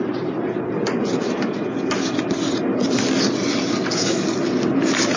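Cardboard fan box being handled and opened: scattered rustles, scrapes and knocks of cardboard and packing over a steady low room hum.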